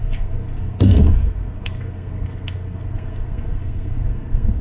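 Light clicks and taps of small metal reel parts and hand tools being handled during reassembly of a conventional fishing reel, with one sharp louder knock about a second in.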